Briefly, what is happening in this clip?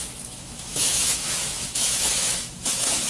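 Clear plastic wrapping crinkling and rustling in irregular spells as a cardboard cookware box is handled and unwrapped.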